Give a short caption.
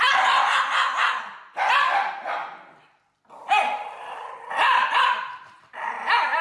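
Two Shiba Inus howling together with heads thrown back, a run of about six long drawn-out howls one after another, the last one wavering up and down in pitch.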